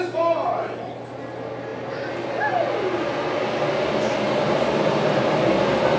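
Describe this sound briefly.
A pack of NASCAR Cup stock cars, V8 engines at race speed, passing down the front stretch at the green flag. Heard from inside a glassed-in suite.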